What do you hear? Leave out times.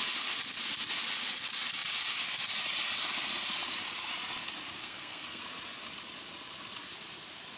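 KATO N-gauge D51 498 model steam locomotive and its passenger coaches running on sectional track: a steady high hiss of wheels on rail and the small drive motor.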